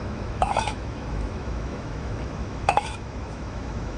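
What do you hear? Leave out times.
Stainless steel mixing bowl clinking as it is handled and tapped: scattered single clinks.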